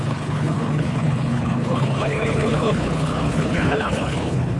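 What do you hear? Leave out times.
Engine of a passenger vehicle running steadily, heard from inside its cabin, with short bits of talk over it.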